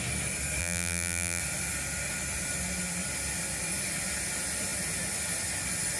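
Steady, quiet steam hiss over a low hum, from a model steam locomotive's sound system simmering while the engine stands still.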